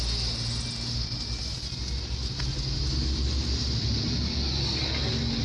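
Trucks driving close alongside on an expressway, heard from inside a moving car: a steady low engine rumble with tyre and wind noise, swelling a little as a trailer passes in the middle.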